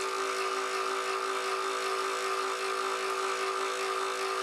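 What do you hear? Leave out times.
Small benchtop band saw running steadily while it cuts through a block of red wax, a pattern for a cast sword guard, with a steady motor hum and whine.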